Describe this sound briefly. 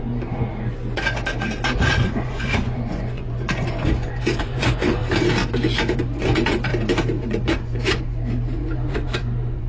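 Metal free-float handguard being slid over a stainless bull barrel onto an AR upper's barrel nut.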